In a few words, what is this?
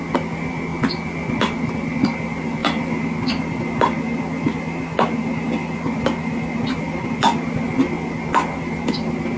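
clicks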